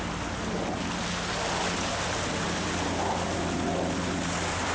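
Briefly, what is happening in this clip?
Sea surf washing and breaking over jetty rocks, with wind buffeting the microphone.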